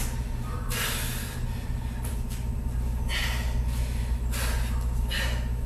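A person breathing hard under exertion during a dumbbell exercise: several sharp, forceful breaths a second or so apart, over a steady low hum.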